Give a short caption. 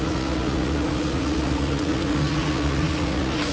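Steady hum holding one pitch over a hiss of background noise: room tone with no distinct event.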